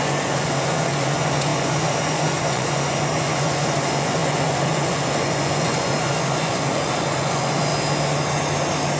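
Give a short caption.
Cabin noise of a Boeing 747-400 on final approach, heard from a window seat over the wing: a steady rush of airflow and its GE CF6-80C2 turbofan engines running, with a steady low hum underneath.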